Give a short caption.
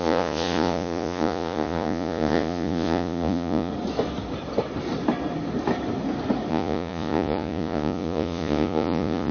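Steam train of vintage coaches rolling past close by, with a steady rumble and the wheels clicking and clattering over the rail joints.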